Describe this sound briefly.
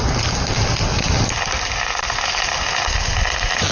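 Lump charcoal fire crackling and popping under lamb skewers on a wire grill.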